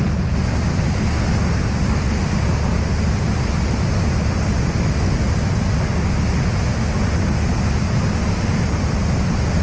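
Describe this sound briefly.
Steady rush of wind and a single-engine light aircraft's engine and propeller running in flight, picked up by a camera mounted outside the plane. The noise is loud and unchanging, heaviest in the low end.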